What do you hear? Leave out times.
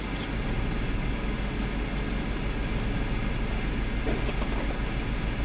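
Steady rumble and hiss of a stopped vehicle with its engine running.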